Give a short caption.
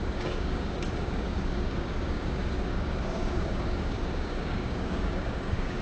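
Steady low rumble of a car idling, with a few faint clicks.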